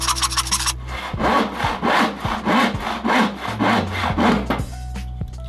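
Hand saw cutting through a wooden shelf board, trimming off its back edge, in steady strokes about two a second. It starts about a second in and stops near the end.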